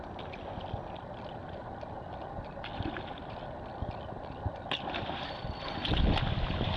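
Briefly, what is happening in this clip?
Striped bass striking at a topwater plug on the surface.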